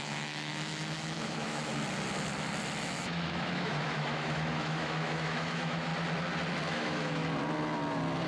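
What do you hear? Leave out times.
Several 150 cc racing kart engines running hard together, each pitch rising and falling again and again as the karts accelerate out of the turns and ease off into them.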